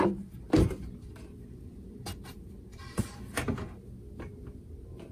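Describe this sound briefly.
Plastic bottle and screw-on lid being handled on a table. A run of light clicks comes first.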